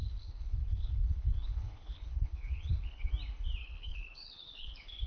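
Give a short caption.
Wild birds singing in woodland: varied warbled phrases.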